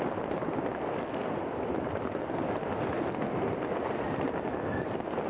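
Many firecrackers and fireworks going off at once: a dense, unbroken crackle of overlapping bangs that blur into a steady din.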